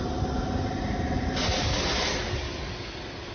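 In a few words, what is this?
train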